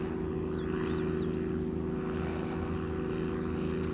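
Small ultralight aircraft with a pusher propeller mounted above the wing, flying overhead; its engine and propeller drone steadily at an unchanging pitch.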